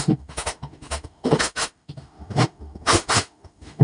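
A hand brushing sawdust across a plywood sheet: a series of short, irregular rubbing swishes, some in quick pairs.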